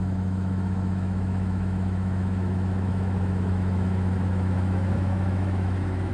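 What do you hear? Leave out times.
Heavy diesel engine of earthmoving machinery running steadily under load.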